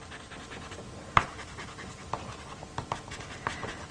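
Soft pastel stick dabbing and scratching on paper, heard as faint light ticks and scrapes, the clearest about one and a half seconds in.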